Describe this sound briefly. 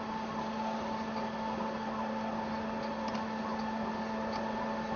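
Plus Mill S5 five-axis dental milling machine running steadily, its spindle and bur cutting a zirconia disc: a steady hum with several fixed tones above it and light scraping.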